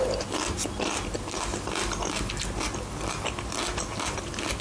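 Fresh cucumber being bitten and chewed: crisp, irregular crunches several times a second.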